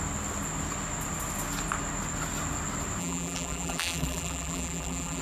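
A steady high-pitched whine, with a soft tick about one and a half seconds in and a sharp click about three and a half seconds in as a small fold-over wallet is folded shut by hand.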